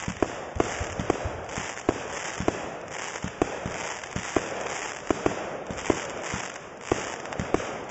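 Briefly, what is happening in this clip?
Consumer firework cakes firing aerial bursts: a dense, continuous run of pops and crackles.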